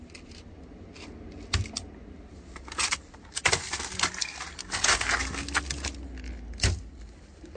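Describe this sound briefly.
Plastic cups of ice being rummaged and lifted out of a chest freezer.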